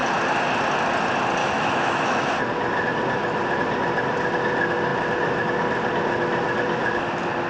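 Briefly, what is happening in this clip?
Diesel locomotive engines running at idle, a steady mechanical hum.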